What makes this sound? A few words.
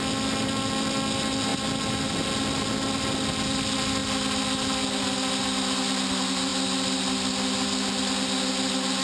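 drone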